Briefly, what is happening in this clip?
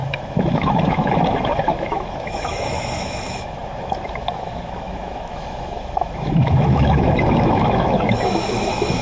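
Scuba diver breathing through a regulator, heard underwater.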